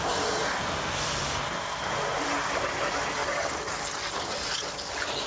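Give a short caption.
Vantro 1800 W electric pressure washer running at about 130 bar, its pump motor humming steadily under the hiss of the water jet spraying onto a car's bodywork.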